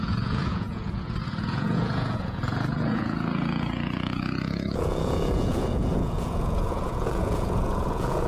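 Coleman mini bike's small single-cylinder four-stroke engine running; about halfway through it turns suddenly louder and steadier as the bike is ridden.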